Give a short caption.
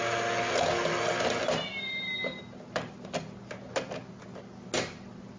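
Battery-powered cat coin-bank toy whirring briefly.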